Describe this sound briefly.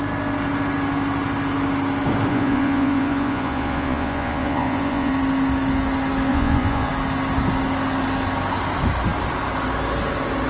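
Rollback tow truck's engine running steadily to drive the hydraulics, with a steady mechanical hum, as the flatbed tilts back and slides down to the ground.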